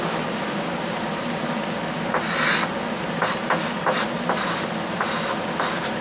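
Chalk writing on a blackboard, faint: one short scratchy stroke about two and a half seconds in, then a string of sharp, irregular taps as figures are chalked up.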